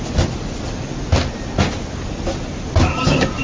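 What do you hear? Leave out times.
A rubber balloon being batted back and forth between a child's hand and a cat's paws.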